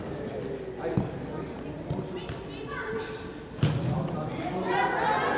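A football kicked three times, sharp thuds at the start, about half a second in and, loudest, about three and a half seconds in, echoing in a large sports hall. Players and spectators shout, louder near the end.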